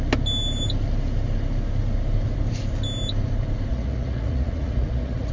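Toyota Avalon's V6 engine idling, a steady low rumble heard inside the cabin, with three faint clicks spread through it.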